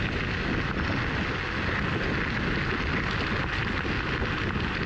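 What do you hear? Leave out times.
Steady wind rush on the microphone of a moving Kaabo Mantis electric scooter, with the rumble of its tyres rolling over a rough dirt-and-gravel trail.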